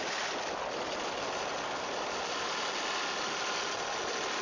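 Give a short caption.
Yanmar half-crawler tractor's diesel engine running steadily as the tractor pulls a planter through tilled soil.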